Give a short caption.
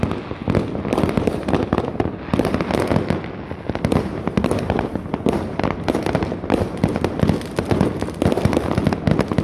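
Fireworks going off all around in a dense, unbroken barrage of bangs and crackling, many launches overlapping with no let-up.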